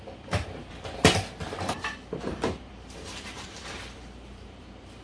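Several short knocks and clatters as a plastic salad spinner is opened on a kitchen counter, the loudest about a second in. The last few seconds are quieter.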